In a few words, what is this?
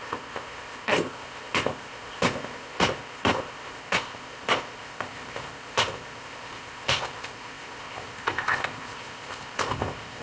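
knocking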